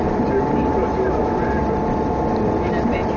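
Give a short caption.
Steady running noise of a moving bus heard from inside the cabin: a low engine and road rumble with a constant thin tone running through it, and people talking in the background.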